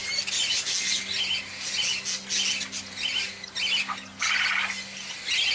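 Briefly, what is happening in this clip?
A flock of budgerigars chattering and squawking continuously, a dense overlapping din of high chirps and chirrups, with a low hum coming and going underneath.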